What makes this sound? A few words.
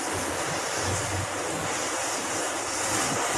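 fire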